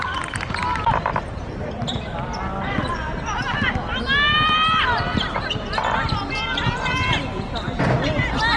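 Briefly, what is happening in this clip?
Women footballers shouting and calling to each other during play, with the ball being kicked now and then.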